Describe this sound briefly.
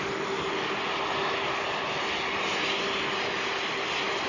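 Embraer E190's twin GE CF34-10E turbofan engines running at taxi power as the jet rolls close by: a steady loud jet whine and rush.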